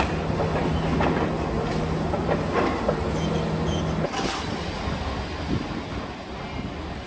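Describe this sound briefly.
Hydraulic demolition excavator working on a concrete building: a steady engine rumble with a faint high hydraulic whine, broken by sharp cracks and clatters as concrete is crushed and rubble falls.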